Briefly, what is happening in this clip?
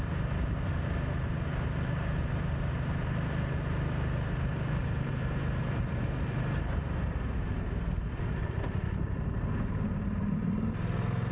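BMW F900XR's parallel-twin engine running under way at low speed, recorded on the bike with wind noise on the microphones.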